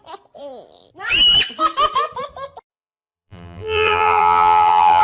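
High-pitched laughter in quick rapid bursts, heard twice. After a short silent break comes a louder, long, high-pitched held cry over background noise.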